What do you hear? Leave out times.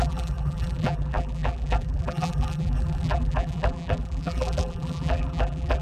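Meat cleaver chopping roast meat on a thick round wooden chopping block: quick runs of sharp knocks with short pauses between them, over a steady low background rumble.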